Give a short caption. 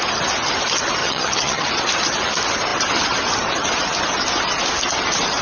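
Steady rain falling: an even hiss with scattered sharper ticks of individual drops.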